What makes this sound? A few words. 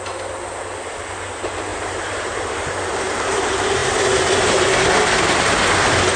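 steam train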